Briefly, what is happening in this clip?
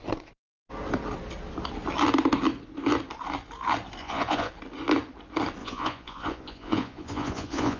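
Close-up crunching of shaved ice being bitten and chewed: a dense, irregular run of crisp crunches with no speech.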